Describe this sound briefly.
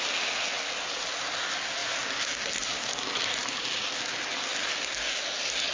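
Steady rolling rattle and hiss of an N gauge model train running on its track, picked up close by the camera riding on the car.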